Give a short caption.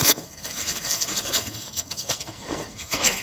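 Close-up rustling, scraping and tearing handling noises as work gloves are pulled on, in irregular bursts.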